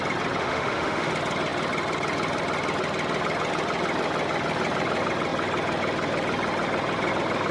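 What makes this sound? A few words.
motor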